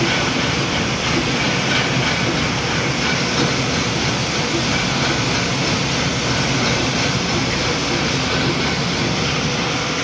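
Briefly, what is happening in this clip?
Belt-driven pulverizer flour mill (atta chakki) running together with its flat belts and line-shaft pulleys: a loud, dense, steady mechanical noise.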